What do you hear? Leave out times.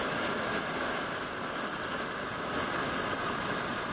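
Home-built jet engine running loud and steady, a rushing noise with a high whine on top.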